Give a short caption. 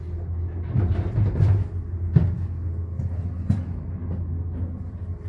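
Passenger lift car starting off and travelling upward.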